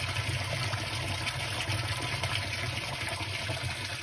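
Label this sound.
running water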